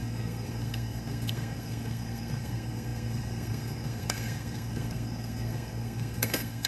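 Steady low machine hum, with a few light clicks of a spoon and chopsticks against a ceramic plate and a quick cluster of louder clinks near the end.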